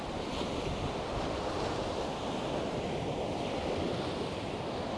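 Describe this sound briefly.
Sea surf breaking and washing up a sandy shore in a steady, swelling rush, with wind rumbling on the microphone.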